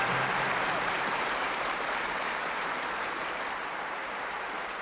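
Large stadium crowd applauding, the applause slowly dying down.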